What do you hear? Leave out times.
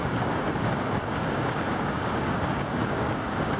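Heavy hail pelting down in a hailstorm.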